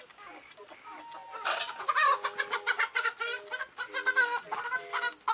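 Domestic hen squawking loudly in rapid, agitated calls from about one and a half seconds in, as she is caught and picked up by hand.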